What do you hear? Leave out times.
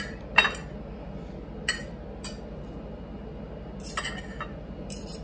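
Metal knife and fork clinking and scraping against a plate while cutting pancakes into pieces, in irregular sharp clicks that come in scattered clusters.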